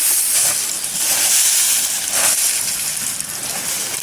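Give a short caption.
Dry grass, twigs and dirt crunching and rustling close up as an African elephant moves through them with her feet and trunk.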